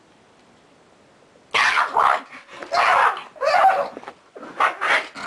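Pug barking in excited play while being wrestled, a quick run of about six rough barks starting about one and a half seconds in.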